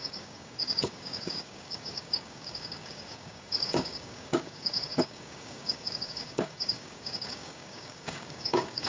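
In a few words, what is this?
chopping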